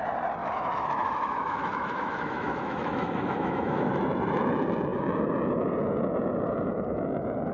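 A military jet flying past low overhead: loud, continuous jet engine noise with a sweeping, phasing tone as it goes by, loudest a little past the middle.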